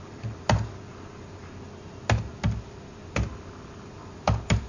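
Keys on a computer keyboard pressed one at a time in slow, uneven typing: about ten single keystrokes with short pauses between them.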